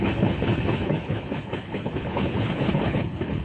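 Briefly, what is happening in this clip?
Passenger train running on the rails, heard from on board: a steady rumble with the wheels clattering over the rail joints.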